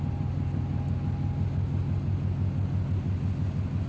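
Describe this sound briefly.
Low, steady engine drone of a large container ship's diesel machinery as the ship passes close by.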